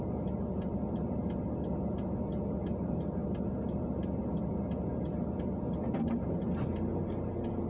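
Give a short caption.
Car idling while stopped, a steady low hum heard from inside the cabin, with the even ticking of the turn-signal indicator throughout.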